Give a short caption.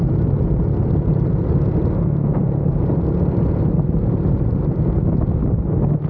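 Go-kart engine running steadily under throttle, heard from the driver's seat.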